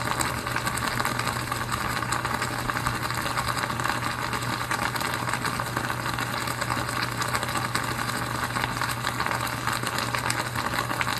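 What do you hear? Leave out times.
Mains-powered water electrolysis cell, fed through a bridge rectifier and charging choke, running continuously: a steady low electrical hum with a dense crackling, sizzling sound of the heated water over it.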